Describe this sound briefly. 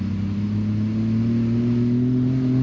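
Jeep engine running under load, its note climbing slowly and steadily as the vehicle accelerates.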